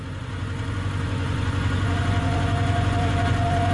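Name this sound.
motorcycle engine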